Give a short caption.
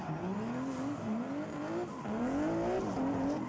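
Two drift cars, a Toyota GT86 and a BMW E46 3 Series, sliding in tandem: their engines rev hard and bounce up and down over and over, over the squeal and hiss of tyres skidding sideways.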